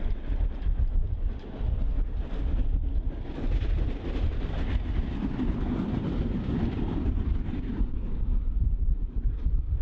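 LMS Royal Scot Class three-cylinder 4-6-0 steam locomotive 46115 Scots Guardsman hauling a train of coaches past, its running and wheel noise building to a peak about five to seven seconds in, then easing. Heavy wind buffets the microphone throughout.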